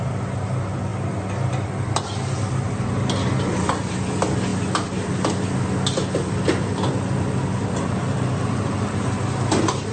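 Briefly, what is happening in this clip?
Shrimp and broccoli sizzling in a wok over a steadily burning gas wok burner, with a metal ladle clanking against the wok as the food is stirred and tossed.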